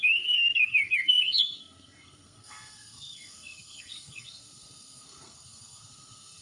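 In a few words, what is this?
magpie-robin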